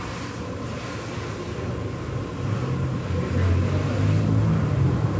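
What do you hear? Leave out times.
Car wash pressure washer running while water is sprayed on a car.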